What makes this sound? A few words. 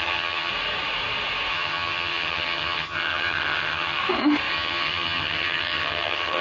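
breathing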